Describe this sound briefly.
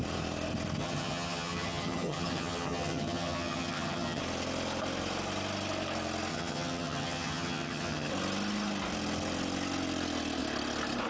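Lifted 4x4 pickup truck's engine running under load as it crawls over rock.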